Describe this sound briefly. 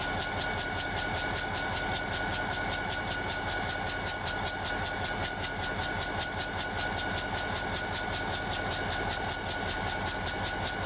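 EMD diesel locomotive engine running steadily.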